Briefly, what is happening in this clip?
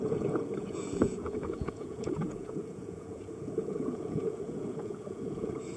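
Scuba diver breathing through a regulator underwater.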